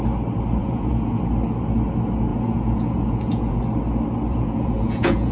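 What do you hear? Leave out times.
Steady low mechanical hum, like a motor or fan running without change.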